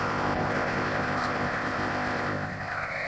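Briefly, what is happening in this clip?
Kubota M6040 SU tractor's four-cylinder diesel engine running steadily while its front blade pushes soil.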